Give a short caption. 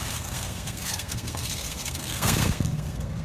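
A shrink-wrapped case of plastic water bottles is lifted out of a wire shopping cart.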